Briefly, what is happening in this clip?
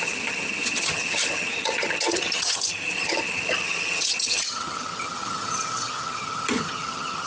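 Small steel parts clicking and clinking in quick, irregular taps as a spacer and spring washers are worked onto a motorcycle floorboard bracket pin with hand tools, in a sped-up stretch.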